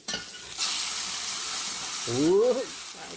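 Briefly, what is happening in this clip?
Pieces of floured traíra fish frying in hot oil in a pan, sizzling.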